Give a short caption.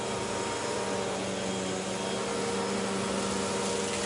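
Hoover WindTunnel T-Series Purely Clean upright vacuum switched on.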